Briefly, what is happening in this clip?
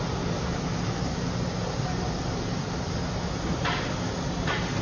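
Thermoforming machine running.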